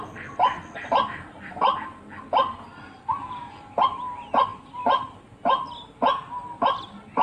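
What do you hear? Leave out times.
White-breasted waterhen calling.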